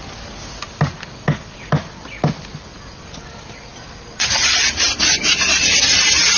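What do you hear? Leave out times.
Hand work on wet concrete and concrete blocks.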